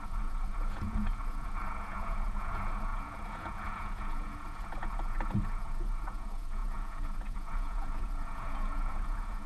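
Steady running noise from the boat, with two dull knocks, one about half a second in and one near the middle.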